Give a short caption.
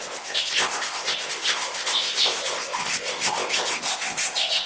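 Paintbrush scrubbing back and forth on wet-painted paper.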